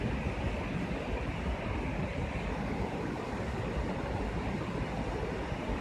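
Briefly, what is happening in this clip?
Steady rushing of water as the reservoir overflows the spillway of a masonry stone arch dam and tumbles over its apron into a rocky riverbed. Its hiss brightens or dulls abruptly a few times.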